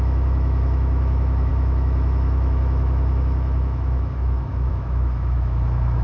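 Fishing boat's engine running steadily, a deep drone with a rushing noise over it, which stops abruptly near the end.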